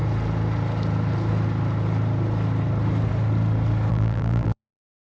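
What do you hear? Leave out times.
A boat's motor running steadily under way, a constant low hum over a broad hiss.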